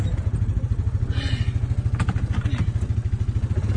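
An engine running steadily at idle with a rapid, even low throb. A few light clattering clicks come a little after one and a half seconds in.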